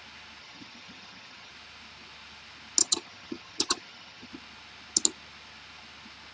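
Computer mouse button clicks: three quick pairs of sharp clicks between about two and a half and five seconds in, over faint room hiss.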